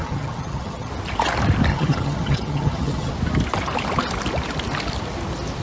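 Paddle strokes of a wooden Greenland paddle in shallow lake water among lily pads, splashing and dripping a few times, against a low steady rumble.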